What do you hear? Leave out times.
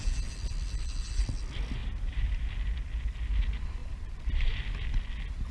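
Water washing along a kayak's hull with wind buffeting the microphone, a steady low rumble.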